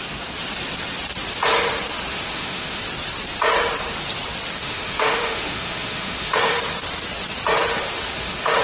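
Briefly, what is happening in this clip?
Zen temple's wooden clapper struck with a mallet, the call to zazen.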